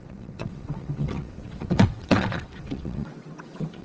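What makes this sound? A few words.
fishing tackle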